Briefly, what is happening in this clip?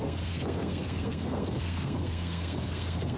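Loud, steady wind noise buffeting the microphone on the deck of a motor boat under way, over the drone of the boat's engines and the churning of its wake astern.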